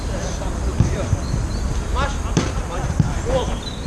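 Football being kicked on an artificial-turf pitch: three sharp thuds, about a second in, at about two and a half seconds and just after three seconds, the last two the loudest.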